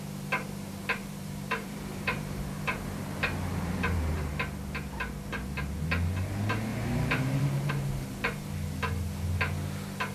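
Steady, even ticking, a little under two ticks a second, over a low steady hum with some deeper tones rising and falling beneath it.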